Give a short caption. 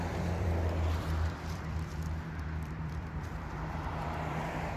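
Road traffic going by: a wash of tyre noise that swells and fades as vehicles pass.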